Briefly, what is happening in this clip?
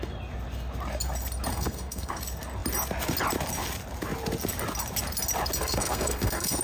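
Two Great Danes play-fighting on grass: scuffling and rustling as they wrestle, with a few short whines and yips.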